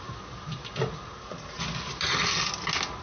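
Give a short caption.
Metal spoon scraping chopped toffee pieces across a plastic cutting board and clinking against a small glass bowl: irregular scrapes and rattles with a few light ringing clinks.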